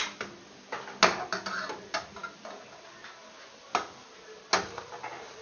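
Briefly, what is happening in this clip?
Metal slotted spatula scraping and clicking against a thin aluminium frying pan as a pancake is lifted and flipped.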